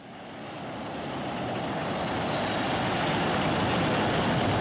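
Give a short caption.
Jet engines of BAE Hawk Mk 65 trainers running, Rolls-Royce Turbomeca Adour turbofans.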